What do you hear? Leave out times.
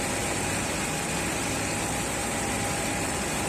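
Mahindra Novo tractor's diesel engine running steadily, with a steady high whine over the engine noise.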